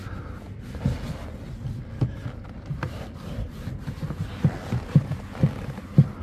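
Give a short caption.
A cloth rubbing and wiping over plastic engine-bay trim.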